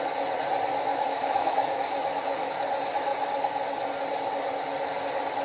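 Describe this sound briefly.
Milling machine running a cutter through a right-angle head, taking a steady cut into a rusty steel boiler end.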